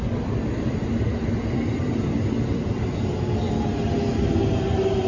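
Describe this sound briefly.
JR West commuter electric train pulling into the station: the rumble of wheels on rail grows louder as it runs alongside the platform.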